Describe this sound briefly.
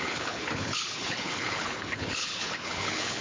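Soonpack 320A granule packing machine running on peanuts: a steady crackling clatter of nuts pouring through the cup filler and plastic film working.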